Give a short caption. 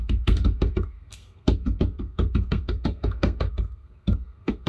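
Versafine Clair ink pad being tapped over and over onto a clear-mounted stamp to ink it.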